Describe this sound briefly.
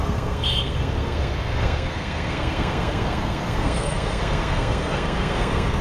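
Road noise from a car driving on a wet highway: a steady low rumble with tyre hiss.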